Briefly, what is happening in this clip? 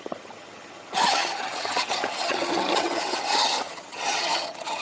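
Electric Axial RC rock crawler working over rocks: its drivetrain whirs while the tyres scrape and click on stone.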